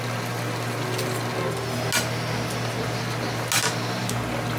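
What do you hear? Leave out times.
Metal tongs clicking and tapping against a glass stock pot while fish bones are dropped in, about six sharp clicks over a steady low hum.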